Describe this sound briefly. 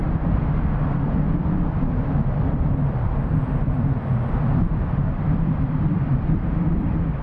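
Jet airliner engine noise, loud and continuous.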